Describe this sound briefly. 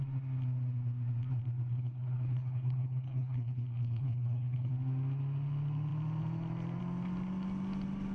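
2005 Kawasaki ZX-10R's inline-four engine through a DanMoto racing exhaust, run hard on track.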